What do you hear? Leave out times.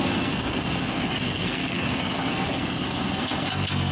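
Diesel engines of a JCB 3DX backhoe loader and a tractor running at a dig.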